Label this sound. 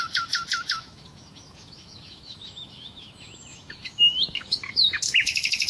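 songbird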